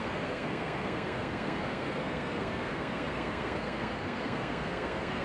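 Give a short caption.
Låtefossen twin waterfall and the river rapids below it: a loud, steady rush of falling water, with wind on the microphone.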